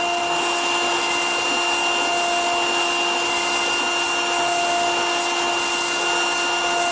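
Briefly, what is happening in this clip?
CNC router spindle running with a steady whine of several fixed tones while its extra-long 4 mm-radius ball-nose cutter mills Styrodur (extruded polystyrene foam), giving a continuous rasping hiss.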